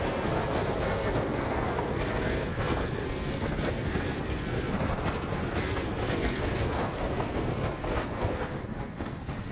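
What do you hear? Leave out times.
Wind rushing and buffeting over the microphone of a camera on a moving vehicle. It is loud and steady.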